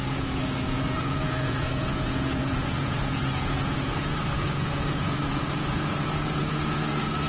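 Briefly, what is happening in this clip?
Kawasaki SXR 800 stand-up jet ski's two-stroke twin engine running under way with a steady hum.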